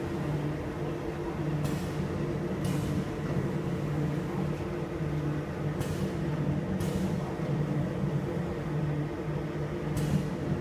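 JS PTE 2120M multi-blade paper tube machine running with a steady hum. Short hisses come in pairs about a second apart, repeating roughly every four seconds with the machine's cycle.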